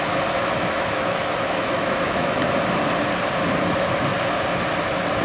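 Steady drone of a large ship's machinery and a harbour tug's diesel engines working alongside it, with a constant hum over a rush of wind.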